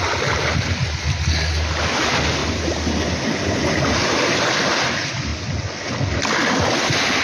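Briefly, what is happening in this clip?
Small waves washing over a coral-rubble beach.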